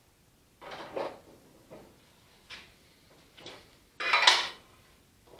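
Allis Chalmers WD45's sheet-metal radiator shell, with the radiator inside it, knocking and scraping against the tractor frame as it is set into place: a handful of short clunks and scrapes, the longest and loudest a little before the end.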